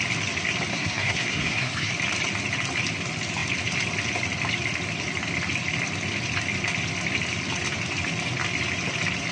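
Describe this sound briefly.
Pieces of shark fish frying in hot oil in a wok: a steady sizzle with many fine crackles and pops.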